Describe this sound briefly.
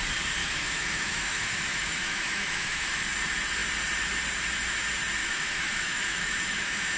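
Dyson Airwrap running steadily: a constant hiss of hot air with a thin high whine, blowing through a section of hair wrapped around its barrel.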